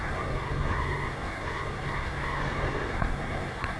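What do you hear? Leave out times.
Motorcycle running steadily while riding, its engine hum under steady wind and road noise on the microphone.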